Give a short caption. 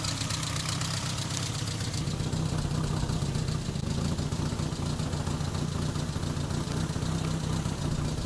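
Datsun A12 four-cylinder engine, swapped into a Suzuki SJ410, idling steadily.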